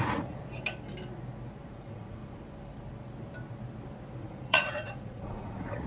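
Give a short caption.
A glass mixing bowl and metal fork handled while beaten egg is poured into a loaf pan: mostly quiet.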